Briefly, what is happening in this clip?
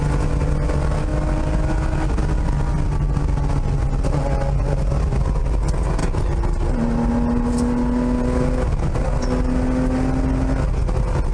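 Porsche 911 RS flat-six engine at racing speed, heard from inside the cabin. It revs up hard again and again.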